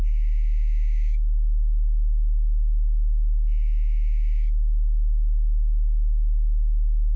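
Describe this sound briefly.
A steady, loud low sine tone sounds throughout.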